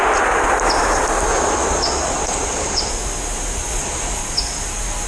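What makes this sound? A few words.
gunshot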